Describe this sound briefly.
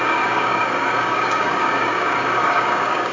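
Drill press running and its bit cutting into a steel plate in four bouts, each cut giving a loud pitched whine.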